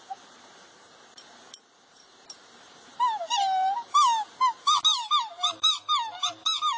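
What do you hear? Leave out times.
Black swans calling in display, several birds at once: high calls that bend up and down in pitch.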